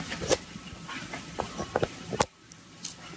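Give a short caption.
Cardboard box knocking and scraping against a tabletop as a cat pushes its head into it: a run of irregular light knocks and rustles.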